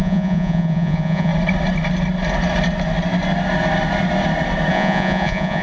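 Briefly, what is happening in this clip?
LS3 V8 of a 1987 Chevrolet Camaro race car, heard from inside the cockpit while racing. It runs hard, its pitch rising and falling with acceleration, braking and gear changes.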